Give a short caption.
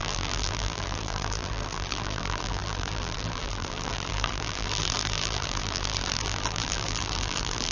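Flour-dredged chicken pieces frying in hot shortening in a cast iron skillet.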